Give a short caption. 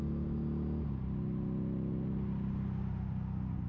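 Harley-Davidson V-Rod Muscle's liquid-cooled Revolution V-twin running under way through Vance & Hines Competition Series slip-on mufflers, with the catalytic converters removed and a custom tune.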